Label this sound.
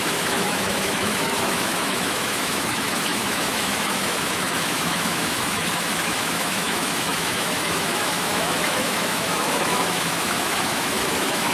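water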